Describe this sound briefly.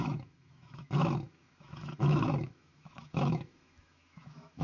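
Lion roaring, a territorial roaring bout of about ten calls. It opens with long moaning roars.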